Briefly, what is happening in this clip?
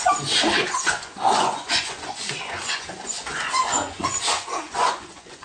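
Miniature schnauzers whimpering and panting in excitement at greeting their owner, with short high cries coming in quick, irregular runs.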